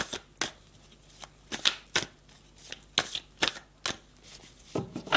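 A deck of tarot cards being shuffled by hand: irregular crisp slaps and clicks of the cards, bunching into quicker clusters near the end.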